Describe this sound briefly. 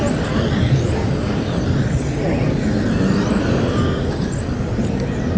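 Electric RC touring cars racing on an indoor carpet track: many high-pitched motor whines rising and falling as the cars accelerate and brake, over a steady hall rumble and voices in the background.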